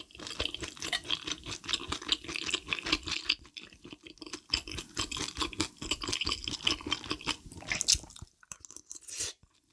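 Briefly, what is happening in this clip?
Close-miked chewing and wet mouth sounds of someone eating rose cream sauce pasta and kimchi pilaf, with cutlery scraping the plate now and then.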